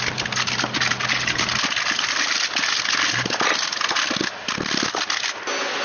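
Metal heat-treating foil being folded and creased by hand around a blade: faint, irregular crinkling and small ticks. About five and a half seconds in it gives way to a steady low shop hum.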